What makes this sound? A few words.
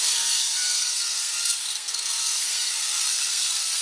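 marble cutter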